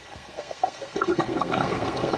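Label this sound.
scuba bubbles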